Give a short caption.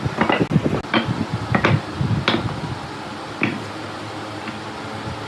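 A brief wooden scrape.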